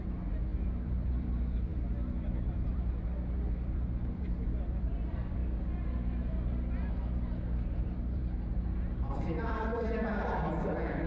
Taipei, Taiwan - Protest against nuclear power
Protest against nuclear power, Zoom H4n+ Soundman OKM II
26 May 2013, ~15:00